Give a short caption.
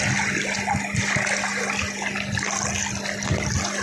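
Small reservoir waves lapping and splashing on a stony shore, with a faint steady hum underneath.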